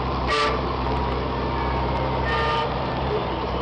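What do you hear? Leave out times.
M35 2½-ton military truck's engine running under way, heard from inside the open cab.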